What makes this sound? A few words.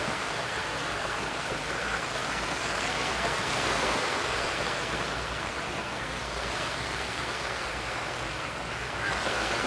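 ocean waves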